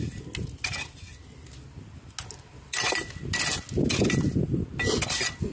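Small metal hand rake scraping and raking through coarse wet gravel and shell grit while digging for clams, in irregular strokes with gritty clinks. A few strokes in the first half, then steady raking from about two and a half seconds in.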